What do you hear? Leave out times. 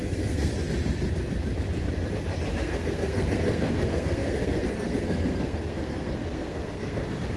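Freight cars of a CSX manifest train rolling past at about 36 mph, steel wheels running steadily over the rails.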